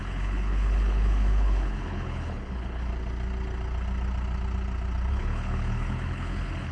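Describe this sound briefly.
Diesel engine of a Case 580 Super M loader backhoe running, its speed rising and dropping several times as the machine drives and works its loader.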